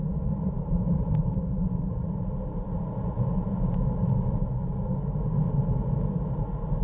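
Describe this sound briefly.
Steady wind rumble buffeting the camera microphone on a fast downhill ride, with a few faint ticks.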